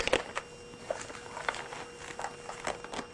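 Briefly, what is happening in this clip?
Mostly quiet room with a few scattered sharp clicks and light taps.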